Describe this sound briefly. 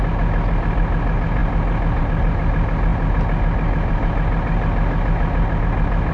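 Diesel locomotive engine running steadily with a low hum.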